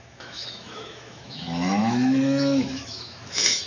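A cow mooing once, a single long call of about a second near the middle, rising slightly at the start and dropping off at the end.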